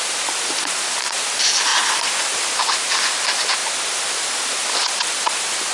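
Two kittens play-fighting on a hard floor: scattered sharp taps and clicks of paws and claws, with short soft scratchy scuffles in between.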